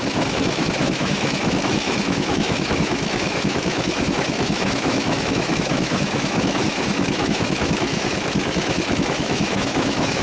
This is a combination of a percussion ratchet and a spinning cloth belt. It can be used as a sound for a toy or any fun whirring thing.